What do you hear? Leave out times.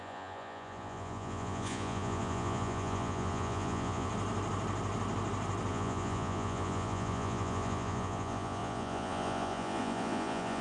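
Diesel train engine running steadily close by, a deep steady hum.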